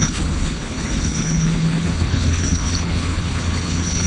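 Outdoor background hum: a steady low hum that deepens and strengthens about halfway through, with a thin high-pitched tone coming and going roughly once a second.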